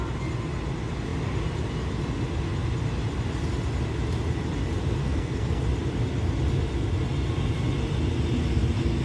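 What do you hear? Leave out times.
Passenger train pulling out.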